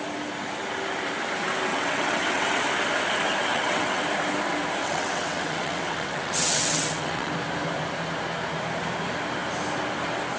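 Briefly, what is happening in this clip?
Class 158 diesel multiple unit's underfloor diesel engines running, with two short hisses of air from the train's brakes.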